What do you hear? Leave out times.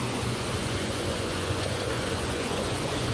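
A creek rushing over rocks and a waterfall plunging into a pool: a loud, steady rush of water.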